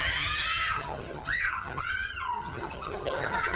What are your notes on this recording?
atmosphere in the beergarden of the pub kolaj. in the background you can hear a slovak dubbed radioplay about 9/11